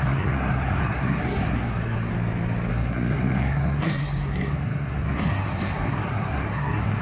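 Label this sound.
tractor engine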